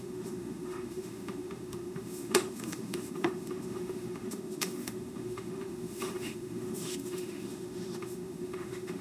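Craft knife cutting slits in paper on a cutting mat: three sharp clicks, the first and loudest a little over one and a half seconds in, and soft scraping and rustling of the paper being handled later on, over a steady low hum.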